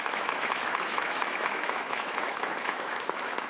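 Audience applauding, beginning to die down near the end.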